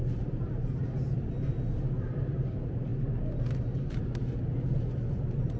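Supermarket background noise: a steady low hum over a rumbling noise floor, with a few light clicks a little past halfway.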